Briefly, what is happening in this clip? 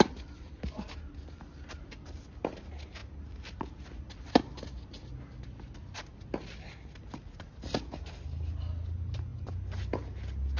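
Tennis ball struck back and forth by racquets in a rally on a clay court.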